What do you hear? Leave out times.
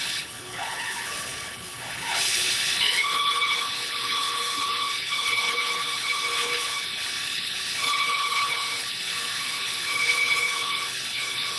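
Mazak Integrex i-100 Bartac-S multi-task machine shoulder milling a 50 mm bar: a steady hiss of coolant spray and cutting, with a high whine from the milling cutter.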